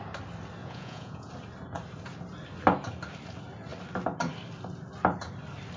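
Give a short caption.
Soft kofta mixture being mixed by hand in a stainless steel bowl: quiet squishing with a few sharp clinks of metal against the bowl.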